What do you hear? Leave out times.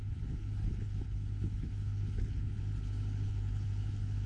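Motorboat engine running steadily under way, a constant low drone, with water rushing past the hull.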